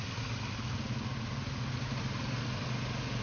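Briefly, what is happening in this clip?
Quad bike (ATV) engines running steadily close by as a line of ATVs drives through a muddy water crossing.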